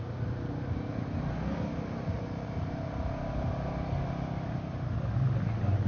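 Motorcycle engine running at low speed through a tight cone slalom, its revs rising and falling, getting a little louder near the end.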